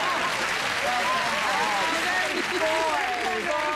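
Large studio audience applauding steadily, with many voices cheering and calling out over the clapping.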